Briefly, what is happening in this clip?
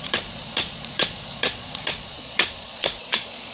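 Splitting a stick of firewood into kindling.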